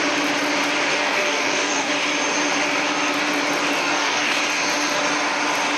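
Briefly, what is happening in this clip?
Airbus A330's jet engines running at taxi power: a steady rush with a constant low hum, unchanging throughout.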